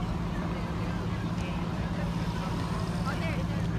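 Street ambience: a steady low hum of traffic, with faint, scattered voices of passers-by.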